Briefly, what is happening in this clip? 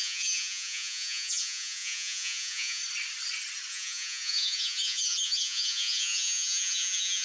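Outdoor bird and insect sounds.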